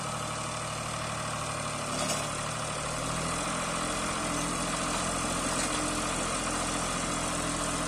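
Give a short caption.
Diesel engine of a John Deere tractor-mounted Dasmesh 912 combine harvester running steadily, growing louder throughout.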